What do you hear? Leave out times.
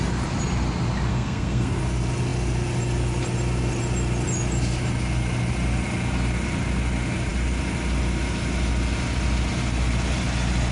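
Diesel semi-truck engine running with a steady low throb.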